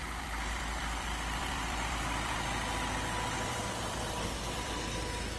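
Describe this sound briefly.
Small narrow-gauge diesel locomotive running as it approaches and passes along the track.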